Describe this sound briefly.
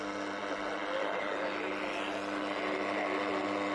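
Shortwave static and hiss from a portable radio's speaker tuned to 2275 kHz, the weak spurious reception of a signal that belongs on 13830 kHz.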